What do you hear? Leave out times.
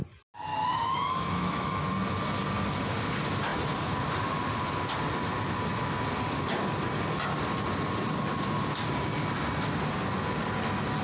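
A large three-phase electric motor with a V-belt drive switched on at the breaker: a couple of clicks.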